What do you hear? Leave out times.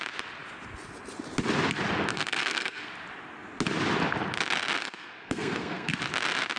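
Pyro Diablo 'Heroes' 500-gram, 21-shot firework cake firing shot after shot.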